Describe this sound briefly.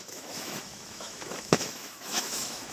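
Snowboard sliding over packed snow with a steady scraping hiss.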